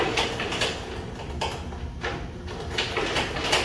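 Light mechanical clicks and taps, about one every half second to a second, from a table saw and its crosscut sled being set up by hand while the saw is not running.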